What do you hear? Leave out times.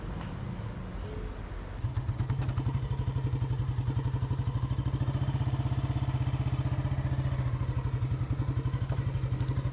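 Royal Enfield Bullet Standard 500's single-cylinder engine running as the bike is ridden, heard from the rider's seat.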